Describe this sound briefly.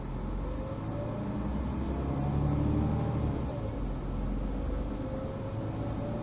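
Mercedes-Benz Citaro G articulated diesel bus heard from inside while riding.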